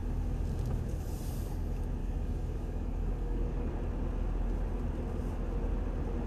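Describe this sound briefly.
Inside a car's cabin at an automatic tunnel car wash: a steady low hum of the car and the wash machinery, with a faint steady whine.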